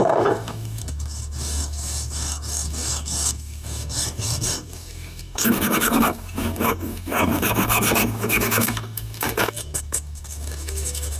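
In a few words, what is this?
hand file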